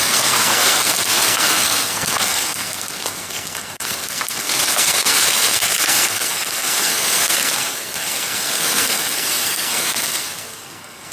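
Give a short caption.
Dry fallen leaves rustling and crackling as a long dead branch is dragged across the leaf-covered forest floor, in swells that rise and fade, with a few sharp cracks of twigs.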